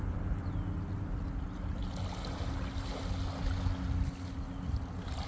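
Wind rumbling low on the microphone over small waves lapping at the shoreline, with a faint steady hum underneath.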